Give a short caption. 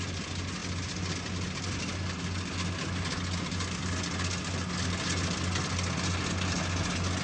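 Crawler rice combine harvester running steadily as it harvests, a low, even engine hum with the rattle of its cutting and threshing machinery, growing gradually louder as the machine approaches.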